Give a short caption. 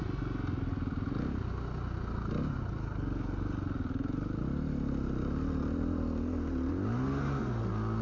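KTM EXC-F 350 enduro motorcycle's single-cylinder four-stroke engine running under load as the bike is ridden.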